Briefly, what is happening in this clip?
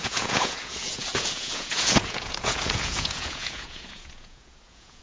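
Nylon tent fabric rustling and scraping as someone shifts about and crawls out through the tent door, with a few sharp knocks among the rustles.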